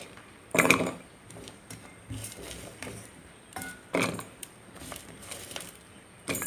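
Short rustling and scraping handling noises, about five in all, from ingredients and utensils being worked with while cooking; the loudest comes about a second in.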